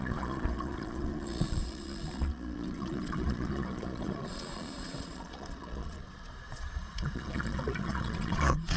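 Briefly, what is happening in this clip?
Muffled underwater noise heard through a camera housing while diving.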